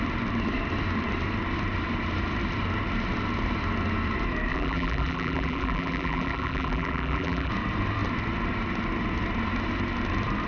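Triumph Bonneville's parallel-twin engine running steadily at cruising speed, with wind rushing over the microphone.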